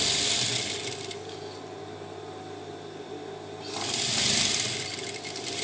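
Industrial lockstitch sewing machine stitching a seam through grey dress fabric. It runs in two spells of about two seconds each and stops in between while the fabric is repositioned.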